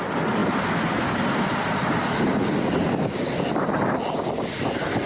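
Peterbilt heavy wrecker's diesel engine running steadily during a recovery lift.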